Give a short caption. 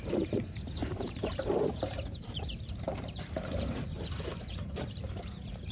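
Puppies eating food scattered on the ground, with short clicks and crunches of chewing, over a steady, rapid high chirping of birds in the background.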